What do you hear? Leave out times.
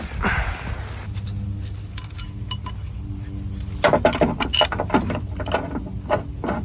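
Steel bow shackle clinking and rattling against the car's front tow loop as it is fitted by hand.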